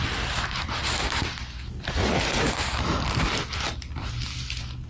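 Clear plastic protective film on a diamond painting canvas crinkling and rustling as the canvas is handled, irregular, with a few sharp ticks.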